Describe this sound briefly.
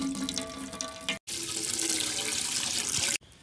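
Milk pouring in a stream into a cooking pot, broken by two abrupt cuts.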